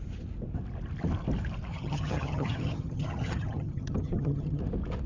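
Wind rumbling on the microphone and water slapping against a kayak hull, with scattered light knocks from fishing gear being handled.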